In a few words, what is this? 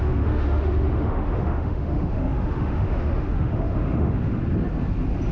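traffic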